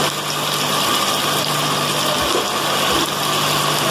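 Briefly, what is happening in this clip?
Onion-tomato base frying in oil in an aluminium pot, a steady sizzle, as handfuls of marinated chicken pieces are dropped in.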